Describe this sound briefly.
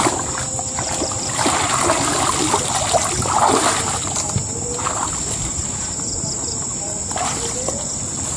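Water splashing and dripping as a mosquito-net and bamboo fish trap is lifted out of a shallow canal. Underneath is a steady, high-pitched drone of insects. Later on there is a single sharp knock.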